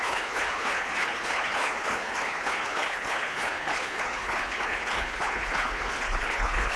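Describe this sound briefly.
Audience applauding.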